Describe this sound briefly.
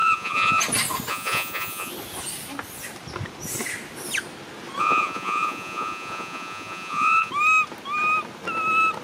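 Infant long-tailed macaque giving short, high-pitched arched coo calls in runs of two to five, with pauses between runs, typical of an infant's distress calls for its mother.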